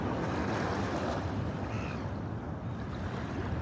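Wind buffeting the microphone over the wash of sea waves around rocks.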